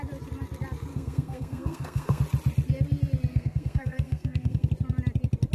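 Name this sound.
motorcycle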